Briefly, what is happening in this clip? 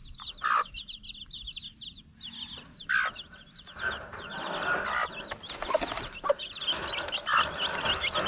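Domestic hen and her chicks.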